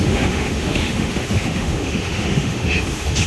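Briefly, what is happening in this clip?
Wind buffeting the microphone in gusts.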